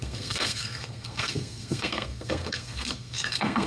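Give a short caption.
Crayon scribbling back and forth on paper as a small circle is coloured in, in long stretches of steady scratchy rubbing.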